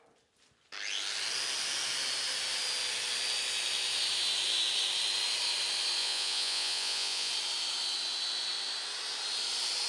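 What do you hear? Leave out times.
Angle grinder grinding rust and flaking scale off an old steel I-beam.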